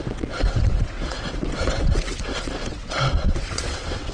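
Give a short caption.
Mountain bike ridden fast down a rough dirt-and-leaf trail: tyres rolling over the ground with irregular knocks and rattles as the bike hits rocks and roots.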